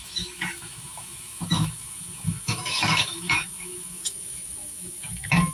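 Hot oil sizzling in an enamel basin as large chicharrón sheets fry, with a few clinks and scrapes of a metal fork and ladle against the pan as the sheets are pushed, turned and lifted out.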